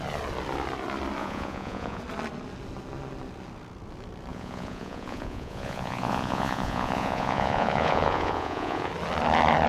former airport berlin tempelhof. lots of kites in the very cold air.
Berlin, Germany